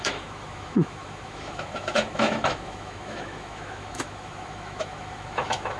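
Light metallic clicks and clatter of a heater's sheet-metal housing and thin copper reflector panel being handled and pried loose with a screwdriver. The clicks come in short scattered clusters.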